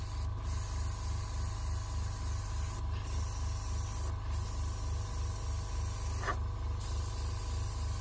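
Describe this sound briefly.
Gravity-feed dual-action airbrush spraying paint, a steady air hiss broken by several brief pauses, over a low steady hum. It is laying freehand streaks over masked stripes.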